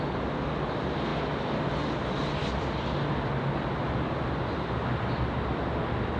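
Seoul Line 4 electric commuter train running: a steady rush of wheel and running noise with a low, even hum underneath.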